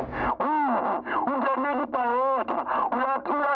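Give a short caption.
A man calling out in a local language into a microphone, amplified through a vehicle-mounted loudhailer, with a radio-like quality.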